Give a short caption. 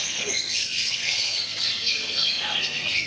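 Dense, unbroken chorus of caged songbirds singing over one another in quick, wavering high phrases, with the oriental magpie-robin (kacer) in the nearest cage among them.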